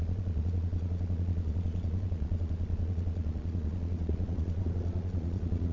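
Quad bike (ATV) engine running steadily at low revs, with an even, rapid pulse and no revving.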